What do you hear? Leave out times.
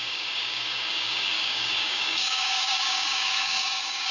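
Belt grinder running, its abrasive belt grinding the edge of a thin Damascus steel knife blank to cut out the blade profile.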